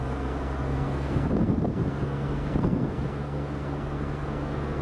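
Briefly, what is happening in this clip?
Car running along a road, heard from inside the cabin: a steady engine hum and road noise with some wind on the microphone.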